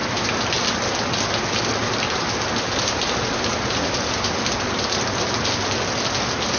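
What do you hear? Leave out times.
Steady rainfall pattering on a surface, a continuous hiss full of many small, sharp drop impacts.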